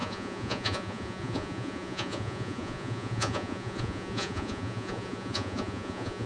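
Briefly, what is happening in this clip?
Banjo tension hooks being tightened in turn: small sharp clicks at irregular intervals, about a dozen, over a low steady hum.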